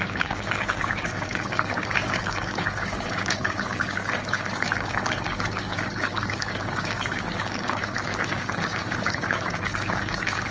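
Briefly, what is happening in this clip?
Chicken afritada stew simmering in a pot on the stove: a steady fine bubbling crackle, with a low steady hum underneath.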